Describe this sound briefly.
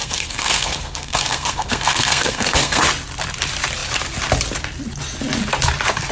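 Pink bubble-wrap packing crinkling and crackling as it is handled and pulled open.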